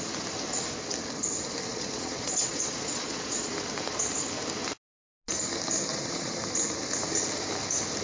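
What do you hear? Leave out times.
Steady rain pattering on leaves in woodland.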